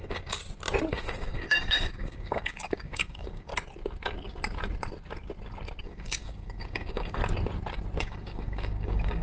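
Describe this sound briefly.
Metal spoon and fork clinking and scraping against a china plate and a small glass bowl, a dozen or so scattered sharp clinks, with quiet chewing of pelmeni in between.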